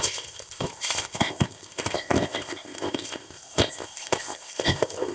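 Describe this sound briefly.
Water splashing and running.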